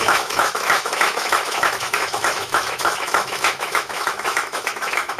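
A small audience applauding, one pair of hands close by clapping about three times a second; the applause thins and dies away near the end.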